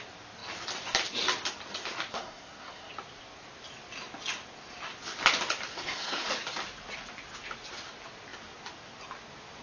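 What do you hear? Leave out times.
Potato chip crunching as it is chewed.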